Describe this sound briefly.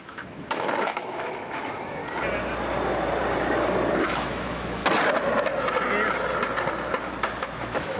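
Skateboard wheels rolling on concrete and asphalt, broken by sharp clacks of the board popping and slapping down as tricks are landed. The sound changes abruptly several times.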